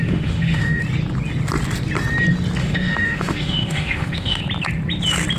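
Birds calling repeatedly: short, even notes in the first half, then a quicker run of high, downward-sliding chirps, over a steady low hum.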